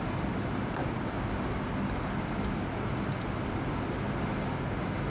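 Clicks from a laptop being worked: one sharp click about a second in, then lighter clicks, some in quick pairs and a cluster of four near the end. A low steady room hum runs under them.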